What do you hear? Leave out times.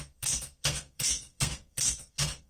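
Smith-Corona Galaxie Deluxe manual portable typewriter being typed at a steady pace.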